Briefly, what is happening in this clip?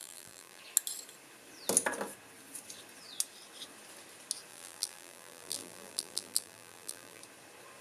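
A metal spoon clinking and scraping against a small aluminium screw-top tin as thick cream is scraped off into it.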